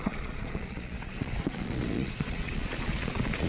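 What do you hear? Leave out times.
Mountain bike riding fast down a dirt forest trail: a steady noise of knobby tyres and wind, with frequent rattles and knocks from the bike jolting over roots and rocks.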